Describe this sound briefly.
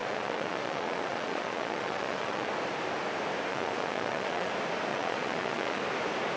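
Steady roar of breaking ocean surf: an even rushing noise with no separate wave crashes standing out.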